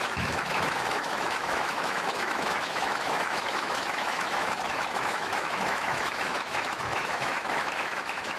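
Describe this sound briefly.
Audience applauding: many hands clapping in a dense, loud patter that starts suddenly.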